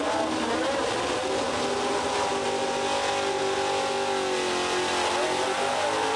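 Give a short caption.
Ford F-series pro street four-wheel-drive pulling truck pulling a weight-transfer sled at full throttle. The engine runs loud at high revs, its pitch rising and dipping as it works down the track.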